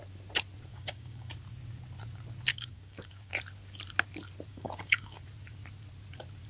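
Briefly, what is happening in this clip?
Close-up mouth sounds of eating fried tilapia: chewing and biting, with sharp, irregular crunchy clicks from the crisp fried fish.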